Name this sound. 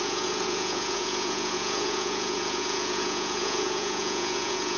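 bench grinder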